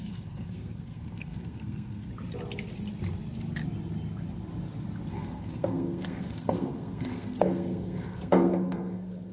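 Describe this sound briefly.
Water running steadily out of an opened drain valve at the bottom of a water tank, flushing out rust sediment.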